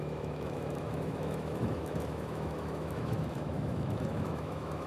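Motorcycle engine running steadily while riding, with road noise.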